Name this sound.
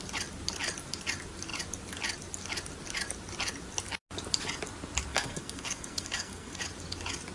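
cat eating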